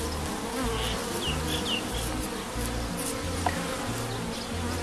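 Honeybees buzzing steadily around an open hive, stirred up as they are brushed off a capped honey frame with a bee brush.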